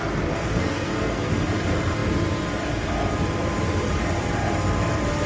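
John Deere 7500 self-propelled forage harvester chopping maize for silage, its engine and chopping gear running steadily under load, with a thin steady whine above the low rumble.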